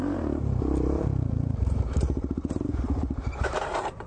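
Suzuki DR-Z400SM single-cylinder four-stroke engine running at low revs as the supermoto rolls along, fading near the end, with a clatter as the bike comes to a stop.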